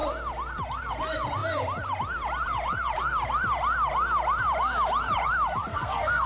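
Motorcycle escort's siren on a fast yelp, its pitch sweeping up and down about four times a second and growing louder as it comes closer.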